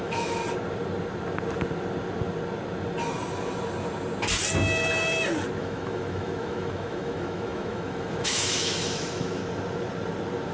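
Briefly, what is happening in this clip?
Steady hum of a Metro-North M7 electric railcar, heard from inside its restroom.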